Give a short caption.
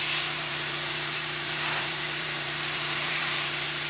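Pressure washer running steadily: a constant pump hum under the hiss of the high-pressure water jet spraying onto the logs.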